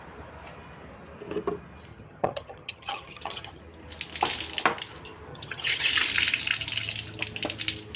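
Rice being rinsed in a metal pot: a few knocks and clinks of the pot, then cloudy rinse water poured off over the hand and splashing down for about four seconds.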